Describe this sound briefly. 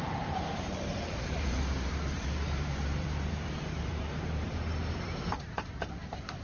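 Busy city street traffic with a vehicle engine running close by, a steady low hum.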